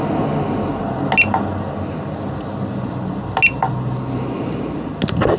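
SkyRC T100 battery charger's buttons being pressed, giving two short high beeps about two seconds apart, then a few quick clicks near the end.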